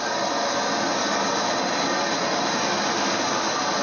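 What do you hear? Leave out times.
Passenger coaches of a steam train rolling slowly along the station platform, a steady rail rumble with steel wheels squealing on the track.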